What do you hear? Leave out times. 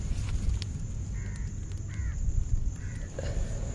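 Steady high insect trilling, typical of crickets.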